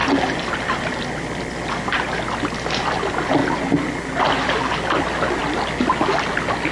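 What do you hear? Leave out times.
Water splashing in a swimming pool as people swim.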